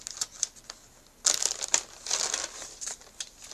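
Clear plastic bag crinkling and rustling as it is pulled open and a hand reaches inside, with short sharp crackles and louder rustling from about one to two seconds in.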